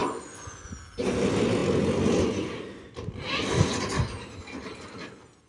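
Electric drill running in short bursts, driving screws through metal roofing sheets, over steady outdoor noise.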